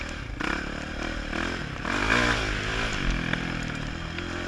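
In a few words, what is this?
dirt bike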